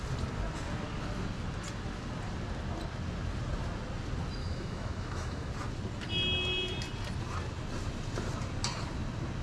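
Steady background noise of a busy street market, with a few light clicks and a brief high-pitched beep about six seconds in.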